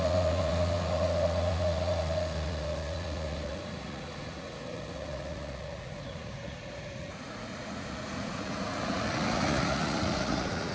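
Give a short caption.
Diesel truck engines labouring up a steep climb.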